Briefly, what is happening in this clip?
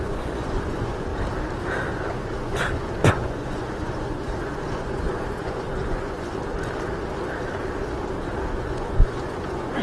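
Bicycle riding along a paved trail: steady tyre and wind noise, broken by a few sharp clicks and knocks from the bike.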